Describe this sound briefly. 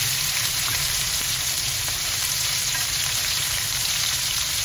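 Food sizzling in a hot frying pan, a steady crackling hiss.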